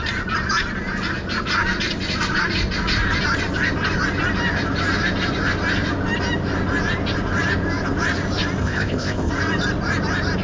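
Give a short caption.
A flock of farmyard fowl calling loudly and without a break, a dense chorus of harsh, rapid calls. They are agitated because one of their flock is stranded on the other side of a fence.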